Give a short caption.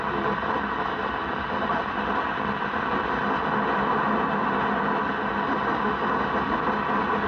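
CRT 6900N CB radio on FM putting out steady static hiss through its speaker, from a weak long-distance skip signal with no clear speech.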